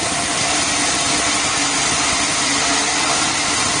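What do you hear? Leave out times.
Sawmill machinery running steadily, with a dense hum of steady tones over a noisy hiss.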